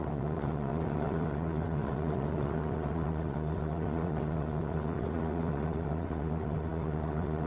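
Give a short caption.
Steady drone of a 1977 Cessna 172N's four-cylinder Lycoming engine and propeller at cruise power, heard inside the cabin.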